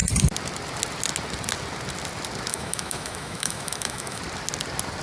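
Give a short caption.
Wood campfire crackling.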